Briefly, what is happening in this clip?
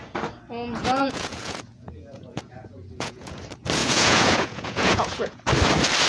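Loud rustling and scraping handling noise on the phone's microphone, in two long stretches split by a sudden break, as the phone is knocked and moved. Before that, a few light clicks and a short wordless vocal sound.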